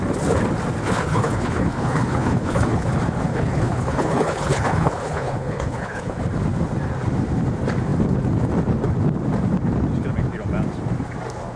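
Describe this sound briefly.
Nissan Xterra engines working at low speed as the trucks crawl up a rocky, muddy off-road trail, the engine note stepping up and down with the throttle.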